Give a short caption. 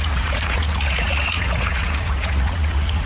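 Sea waves at a cape.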